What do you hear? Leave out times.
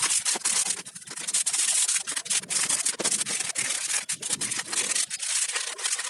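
Hand rubbing and scraping on the rusty sheet-steel frame of an exhaust fan.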